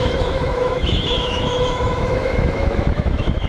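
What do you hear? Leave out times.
Go-kart running hard around an indoor track: a motor whine that rises and falls with speed over a heavy, steady rumble of wind and vibration on the helmet-mounted camera.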